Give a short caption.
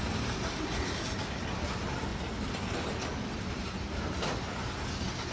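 Freight train's boxcars and gondolas rolling past: a steady rumble of steel wheels on rail.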